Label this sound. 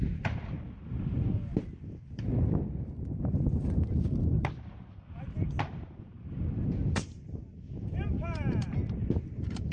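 rifle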